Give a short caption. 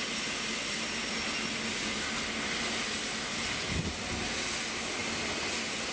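Steam hissing steadily from the standing Peppercorn A1 Pacific steam locomotive 60163 Tornado, its safety valves blowing off.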